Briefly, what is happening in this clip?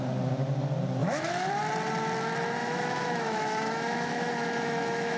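Honda Grom 125cc single-cylinder engine under way at highway speed, with wind noise.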